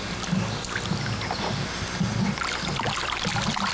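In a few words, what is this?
water splashing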